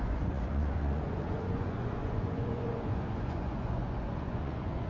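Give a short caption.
City street traffic: cars driving past on a busy boulevard, a steady rumble of engines and tyres.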